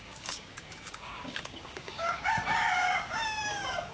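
A rooster crowing once: a drawn-out call of about two seconds that drops in pitch at the end. It is preceded by a few light clicks.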